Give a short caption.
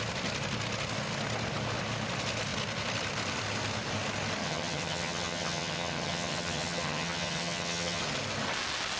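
Two dragsters' engines idling with a loud, rough rumble at the starting line.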